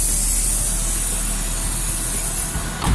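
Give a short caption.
Car air-conditioning sanitizer aerosol can, its valve locked open, hissing steadily as it releases its fog.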